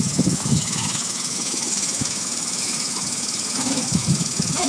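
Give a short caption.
Lawn sprinkler spraying water: a steady hiss.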